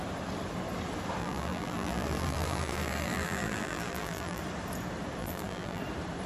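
City street traffic noise: a steady wash of vehicles, with a louder low rumble swelling about one and a half seconds in and fading about a second and a half later.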